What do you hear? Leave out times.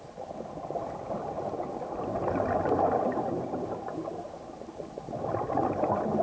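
Scuba diver breathing underwater through a regulator.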